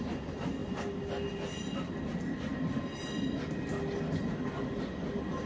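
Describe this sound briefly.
Railway passenger carriages rolling past on the track, a steady rumble of wheels on rails.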